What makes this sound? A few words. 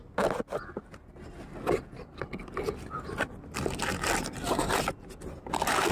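packaging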